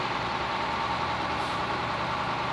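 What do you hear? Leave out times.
Diesel engine of a 1983 Peterbilt 348 concrete-pump truck running steadily at low speed as the truck creeps forward.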